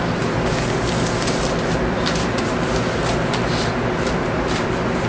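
Plastic shrink-wrap crinkling as it is torn and peeled off a vinyl LP's cardboard sleeve, in quick irregular rustles, over a steady low background hum.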